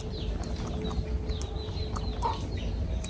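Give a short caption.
A young macaque's fingers picking and rustling through a man's hair close to the microphone, with scattered soft clicks. Chickens clucking in the background.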